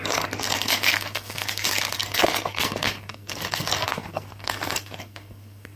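Foil Yu-Gi-Oh booster pack wrapper being torn open and crinkled by hand, an irregular crackle that stops about five seconds in.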